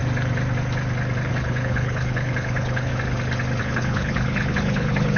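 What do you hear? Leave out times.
Mercedes-Benz 300D (W123) five-cylinder diesel idling cold, with a steady, rapid diesel clatter over a low hum.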